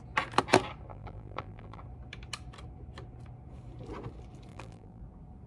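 Typing on a laptop keyboard: a few louder knocks in the first second, then scattered lighter key clicks that stop about a second before the end, over a low steady hum.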